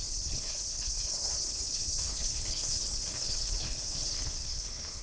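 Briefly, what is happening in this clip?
A chorus of summer cicadas making a steady, shrill, high drone.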